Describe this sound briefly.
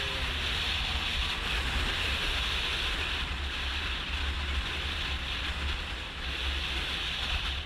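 Two-stroke engine of a Gilera Runner scooter with a Malossi 172 kit revving up through the gears.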